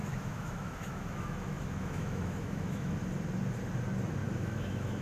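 Steady low background rumble, even and unbroken.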